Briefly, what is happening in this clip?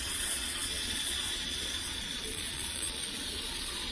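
Instant Pot Plus Mini electric pressure cooker venting steam from its lid.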